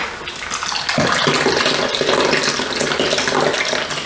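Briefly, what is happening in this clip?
Chilled chocolate martini poured from a stainless steel cocktail shaker into a martini glass.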